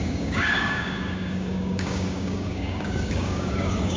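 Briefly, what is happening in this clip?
Badminton rally.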